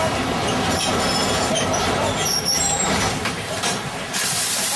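Old-style electric tram running on street rails: a steady low rumble with scattered clicks and clatter. A loud hiss starts about four seconds in and carries on.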